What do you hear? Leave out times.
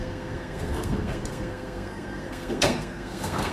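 Tatra T4DC tram drawing to a halt.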